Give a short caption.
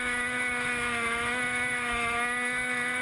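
Race boat's outboard engine running hard at a steady high pitch.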